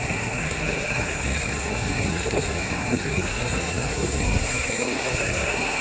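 Wind buffeting a handlebar-mounted phone's microphone, with tyre noise on asphalt, as a mountain bike rolls along a paved road. The low rumble drops away for about a second near the end.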